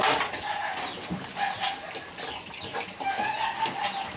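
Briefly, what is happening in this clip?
Piglets feeding from shallow dishes: chewing and grunting, with many sharp knocks and clicks, two of them loud.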